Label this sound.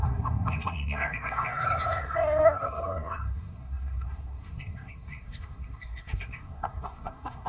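rooster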